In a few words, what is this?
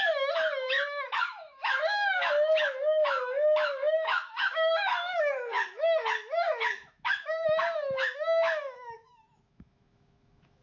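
dog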